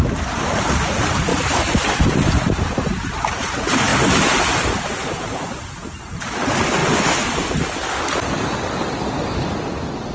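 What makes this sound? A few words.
surf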